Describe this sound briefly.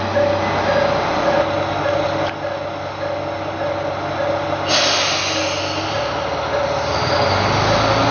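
Kanto Railway KiHa 5000-series diesel railcar idling.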